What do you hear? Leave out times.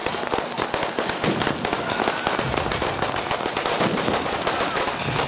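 Fireworks and firecrackers going off in a dense, unbroken run of rapid bangs and cracks.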